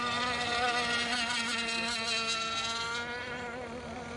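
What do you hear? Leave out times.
Several 1/6-scale gas-powered RC race boats running at speed, their small two-stroke engines making a high, layered buzzing whine.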